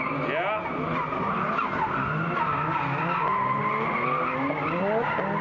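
Two drift cars, a Nissan S13 and a BMW E30, sliding sideways in tandem: engines held at high revs, rising and falling with the throttle, over steady tyre squeal and skidding.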